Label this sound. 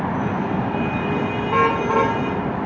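traffic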